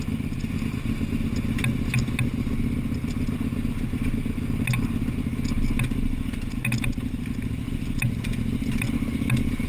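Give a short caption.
KTM adventure bike's V-twin engine running low and steady while riding over a loose rocky trail, with sharp clacks and knocks from stones and the bike jolting over rocks.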